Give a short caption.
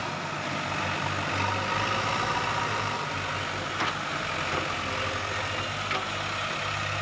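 Diesel tractor engine running steadily as it pulls a trolley loaded with soil over a rutted dirt track, its note shifting up and down a few times.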